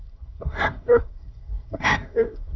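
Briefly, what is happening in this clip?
A person sobbing: a series of short, breathy gasps and whimpers.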